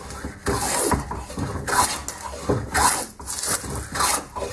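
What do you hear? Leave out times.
Hand plane shaving a wooden hammer handle held in a vise.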